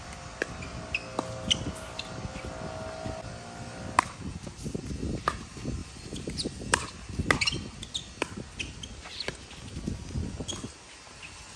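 Pickleball rally: sharp pops of paddles striking the hollow plastic ball, about once a second, from about a third of the way in. Under them is a steady low rumble, and a faint steady hum stops abruptly just before the hits begin.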